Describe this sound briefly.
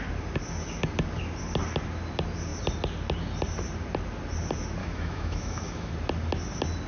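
Stylus tip tapping and clicking on an iPad's glass screen as equations are handwritten.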